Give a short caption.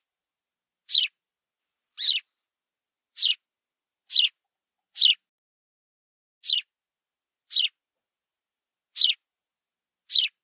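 House sparrow chirping.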